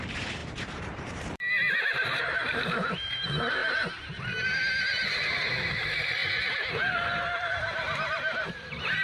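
Wind noise for about two seconds, then horses whinnying again and again: long, loud calls with a wavering pitch that overlap and follow one another. The whinnying breaks off abruptly near the end.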